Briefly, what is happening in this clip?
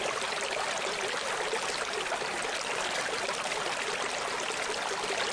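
Steady rushing of flowing water, like a stream, even and unbroken throughout, thin and hissy with no deep rumble.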